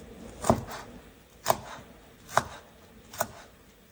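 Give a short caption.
Wide-bladed kitchen knife chopping garlic cloves on a wooden cutting board.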